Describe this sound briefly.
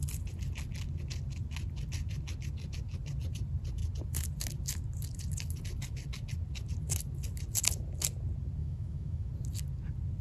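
Guinea pig chewing a strip of green bell pepper: rapid, crisp crunching clicks in runs.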